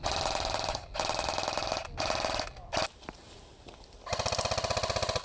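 Airsoft rifle firing full-auto: a rapid rattle in about five short bursts, then a pause of about a second before one more longer burst near the end.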